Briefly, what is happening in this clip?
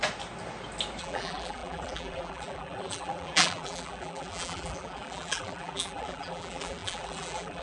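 Eating by hand from metal plates and bowls: small scattered clicks and clinks of fingers, bowls and plates.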